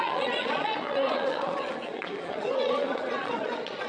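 Indistinct chatter of several voices echoing in a gymnasium, with a brief sharp sound about two seconds in.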